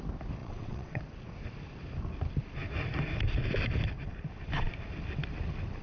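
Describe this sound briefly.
Wind buffeting the microphone, a steady low rumble over the lake.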